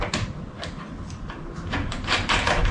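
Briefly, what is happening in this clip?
Hand work on wiring: a scatter of small sharp clicks and rustles as a wire connector is pushed onto a tank level-sensor terminal, with a few brief muffled low sounds.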